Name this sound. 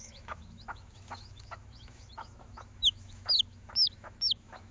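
chicken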